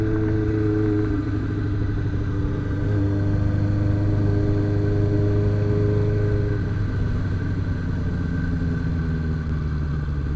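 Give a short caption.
Suzuki Bandit 600's inline-four engine under way.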